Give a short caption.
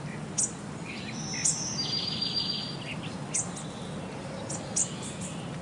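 Birds chirping.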